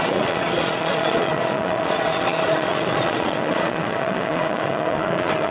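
Steady mechanical hum of running machinery, holding one constant tone without change.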